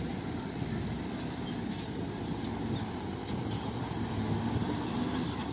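Diesel engine of a soil-loaded Mitsubishi Fuso light dump truck running steadily at low speed as the truck crawls over rough dirt, a deep, even rumble.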